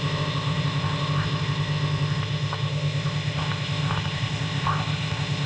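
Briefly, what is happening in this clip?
Skywalker 1900 mm RC plane's electric motor and propeller droning steadily in flight, over a rush of wind noise.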